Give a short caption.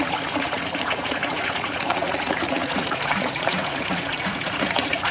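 Water running steadily, a continuous gushing and trickling.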